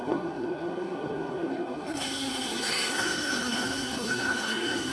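Table saw running, its blade cutting through an end-grain chopping board from about two seconds in, with a steady high whine over the cutting noise.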